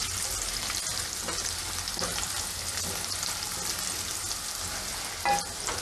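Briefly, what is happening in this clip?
Green chillies, cashews and raisins sizzling gently in a little hot oil in a pan, stirred with a silicone spatula.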